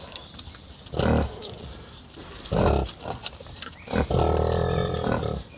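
Farmyard animal calls from a sow with piglets and a strutting white tom turkey: three short loud calls about a second and a half apart, then a longer call of just over a second starting about three and a half seconds in.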